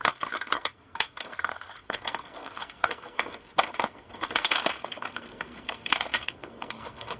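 Hard plastic fishing lures and their metal hooks clattering and clinking against each other and a plastic tackle box as a hand rummages through it: an irregular run of light clicks that thins out near the end.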